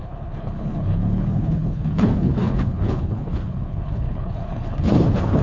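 Open off-road buggy's engine running while it drives over a rough track, a steady low hum. Brief clattering knocks come about two to three seconds in, and a louder noisy surge near the end.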